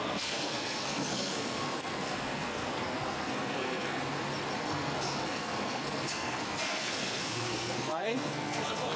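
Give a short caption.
PET bottled-water production line running, its bottle conveyor and shrink-wrap packing tunnel giving a steady, dense machinery din. Voices sound in the background.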